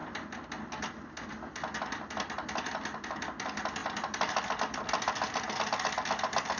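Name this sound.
chair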